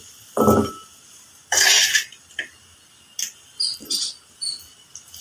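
A serving spoon knocking and clinking against a glass bowl as cooked broad bean curry is spooned into it. A soft knock comes just under half a second in, a sharp clink about one and a half seconds in is the loudest, and smaller scrapes and clicks follow.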